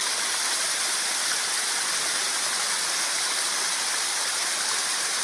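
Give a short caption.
Waterfall running, a steady hiss of falling and splashing water with little low rumble.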